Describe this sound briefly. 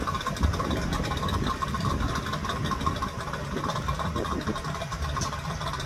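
Outboard boat motors idling with a steady low rumble and hum.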